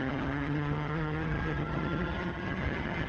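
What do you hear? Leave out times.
Racing kart's two-stroke engine heard from on board at full race pace, its revs climbing along each straight and dropping away into each corner, over and over.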